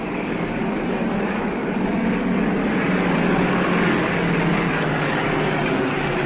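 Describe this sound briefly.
Boeing B-29 Superfortress bomber's four piston radial engines running at takeoff power.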